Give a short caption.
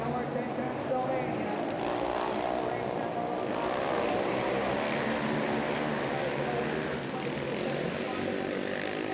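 Several racing quad ATV engines running hard in a pack, revving up and down as they go round a dirt flat track, inside a large enclosed arena.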